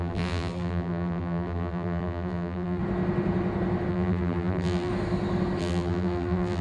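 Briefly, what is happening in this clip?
Diesel locomotive idling steadily, with several short hisses of released air from its brakes.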